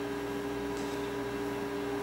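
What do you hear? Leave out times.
Steady electrical hum of a couple of constant tones over an even hiss: room tone with no speech.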